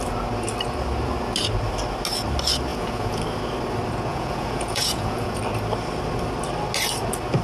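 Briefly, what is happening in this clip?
Eating by hand from a plate: scattered short clicks and taps of fingers and food against the plate.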